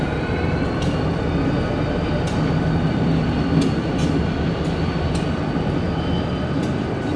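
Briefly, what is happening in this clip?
Freight train with Susquehanna diesel locomotives rolling steadily past a grade crossing: a constant low engine rumble, steady high wheel squeal, and irregular sharp clicks of the wheels over the rail joints.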